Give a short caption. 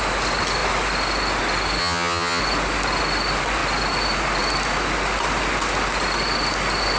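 Insects chirping in a faint, high, evenly pulsed rhythm over a steady rushing background, with sharp pops scattered through from the crackling wood and charcoal fire.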